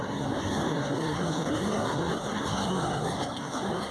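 Rain falling on a street, a steady even hiss.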